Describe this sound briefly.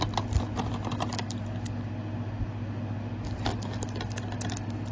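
Plastic packaging crinkling and tearing, with scattered clicks and knocks, as a DVD is unwrapped and handled.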